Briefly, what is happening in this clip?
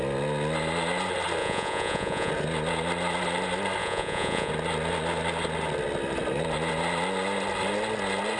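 Small 49cc two-stroke engine of a Suzuki minicross heard close up while ridden, revving up and dropping back over and over as the throttle is worked.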